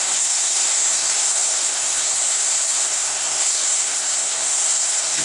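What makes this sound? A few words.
frying food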